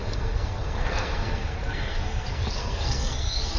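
Steady outdoor background noise with a low rumble, and a few faint rising-and-falling bird calls about three seconds in.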